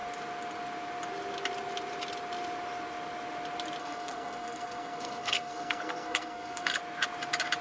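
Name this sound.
ratchet wrench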